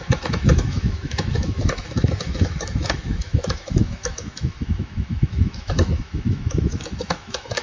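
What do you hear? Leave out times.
Continuous typing on a computer keyboard: rapid, irregular keystrokes clicking one after another.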